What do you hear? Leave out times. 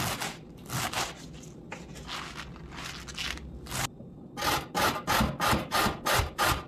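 Kitchen knife chopping fresh spinach on a wooden cutting board.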